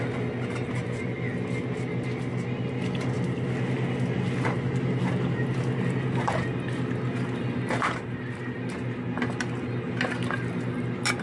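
A metal ladle stirring pork and mustard greens in a stainless steel pan, with a few sharp clinks against the pan in the second half, over a steady low hum.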